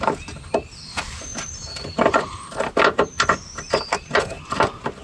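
Irregular clicks and knocks as a Chevy S10's battery hold-down and rubber block are worked loose and the battery is handled, getting busier about halfway through. Faint bird chirps can be heard high in the background.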